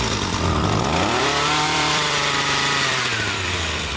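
Two-stroke brush cutter engine running just after starting, its pitch rising about a second in, holding, then easing back down near the end.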